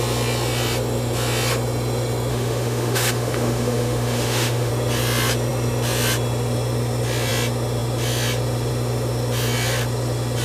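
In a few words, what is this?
polishing wheel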